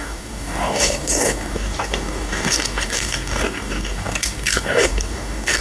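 Close-up eating sounds: a person chewing and slurping soft instant noodles, with scattered wet mouth clicks.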